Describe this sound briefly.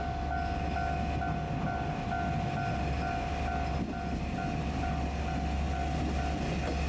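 Japanese level-crossing alarm ringing in a fast, evenly repeating tone while a KiHa 47 diesel railcar rumbles up and passes close by, its wheels clattering over the rail joints.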